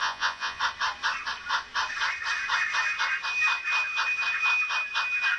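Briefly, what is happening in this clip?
SoundTraxx Tsunami sound decoder in a Bachmann On30 model steam locomotive playing fast, even steam chuffs through its small onboard speaker as the train runs.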